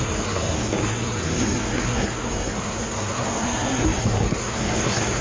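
Whitewater rapids rushing past a kayak running them: a loud, steady rush of water, with splashes and several low thuds in the second half as the boat drops through the waves.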